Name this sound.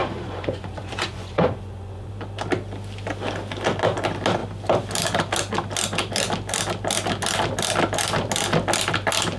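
ratcheting screwdriver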